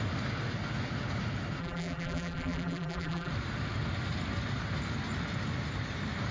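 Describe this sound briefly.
Rhaetian Railway metre-gauge train of empty stake flat wagons rolling along the rails, a steady low rumble of wheels on track that slowly fades as the train draws away.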